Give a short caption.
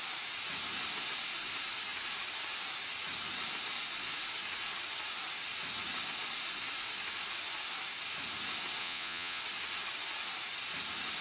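HK-30 portable oxy-acetylene cutting machine's torch flame-cutting steel plate: a steady, loud hiss of the flame and cutting-oxygen jet.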